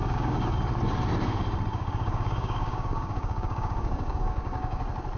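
Motorcycle engine running steadily while under way, a fast even low pulse.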